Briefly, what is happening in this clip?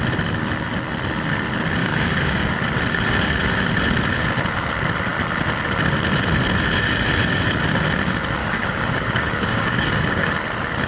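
Weight-shift microlight trike in flight: its engine and propeller running with a steady drone, mixed with wind rushing and buffeting over the microphone.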